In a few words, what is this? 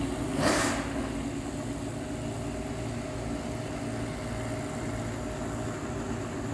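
car engine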